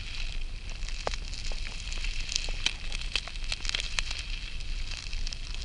Sound effects > Natural elements and explosions
under the ice, lake ontario, hanlan's beach, canada
Recorded with a stereo hydrophone and a zoom h6. recording of winter melt underwater through a crack in the ice.